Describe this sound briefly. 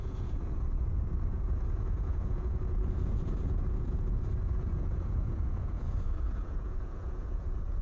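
Wind buffeting the camera microphone while riding a hub-motor electric bike, a steady low rush with tyre and road noise under it.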